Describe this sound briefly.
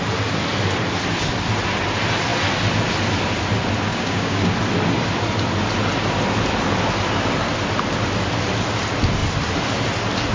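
Rain falling steadily during a thunderstorm, a constant even hiss.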